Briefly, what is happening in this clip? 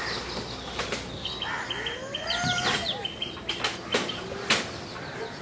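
Small birds chirping in quick runs of high notes, with a few short, sharp scrapes from a knife peeling the skin off a bottle gourd.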